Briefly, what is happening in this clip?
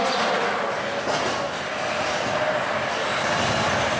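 Combat robots fighting in an arena.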